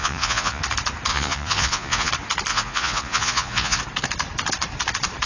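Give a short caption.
Horse's hooves clip-clopping in a quick, steady run of hoof beats as the horse is ridden along.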